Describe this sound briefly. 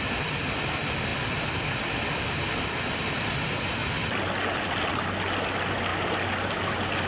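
Rushing water of a waterfall and a fast, foaming stream in full spring flow, steady and changing abruptly in character several times.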